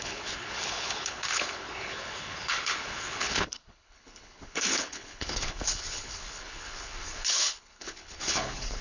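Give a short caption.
Cordless drill with a nut-driver bit backing screws out of an air-conditioner condenser's sheet-metal access panel. It runs in several short bursts, with clicks and knocks of metal handling in between.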